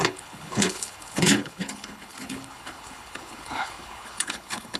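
Metal ammo can being handled: its steel lid and clasp clack and scrape in a few sharp knocks as the lid is lifted and pressed back down, about one and a half seconds in and again a little over four seconds in.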